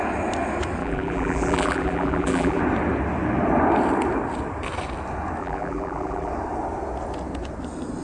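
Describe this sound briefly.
Bombardier CRJ regional jet climbing out at takeoff thrust: a loud, steady rushing jet noise from its two rear-mounted turbofans.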